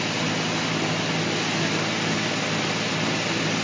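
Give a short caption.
River passenger boat's engine running steadily, a constant low drone under the rush of water and wind.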